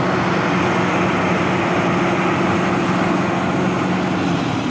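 Vermeer TG400 tub grinder's diesel engine running loudly and steadily, a deep hum with a rushing mechanical noise over it. About four and a half seconds in, the sound eases slightly.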